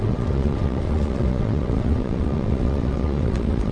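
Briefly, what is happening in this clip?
Steady low rumble with a faint high hum over it and a few faint clicks.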